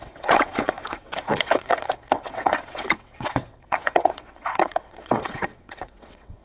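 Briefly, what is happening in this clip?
Clear plastic shrink wrap being torn and crinkled off a sealed baseball card box, giving a dense run of sharp crackles. The crackles pause briefly.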